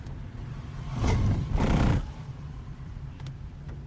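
Cabin sound of a manual Hyundai Verna moving slowly in second gear: a steady low engine and road hum. About a second in, a louder rushing sound swells for about a second and fades.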